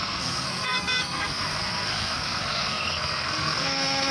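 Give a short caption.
School buses driving past on a wet road: a steady wash of engine and tyre noise.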